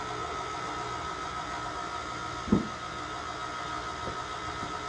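Electric mixer running steadily with a constant motor whine, mixing cookie dough while the dry ingredients are slowly added. A brief loud sound about halfway through.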